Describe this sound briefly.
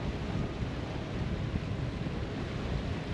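Wind noise on the microphone aboard a moving harbour ferry, wavering in strength, over the rush of water past the boat.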